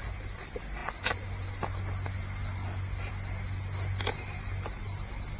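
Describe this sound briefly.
A steady, high-pitched chorus of insects.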